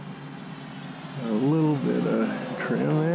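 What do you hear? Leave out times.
Steady distant drone of an electric RC biplane's motor and propeller, with short high beeps from the radio transmitter as the aileron trim is clicked.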